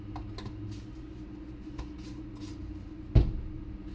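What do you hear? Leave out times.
A steady low hum under scattered light clicks and knocks of kitchen handling.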